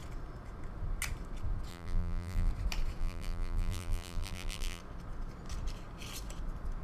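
Small black cardboard sleeve handled and unfolded: rubbing and rustling of card, with scattered sharp clicks.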